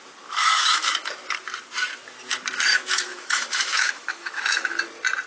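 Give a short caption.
Phillips screwdriver unscrewing the screws of a mini wood lathe's painted steel cover, with scattered small metallic clicks and scrapes.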